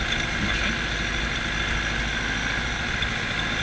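Vehicle engine and drive noise heard from inside while driving on a farm track: a steady low rumble.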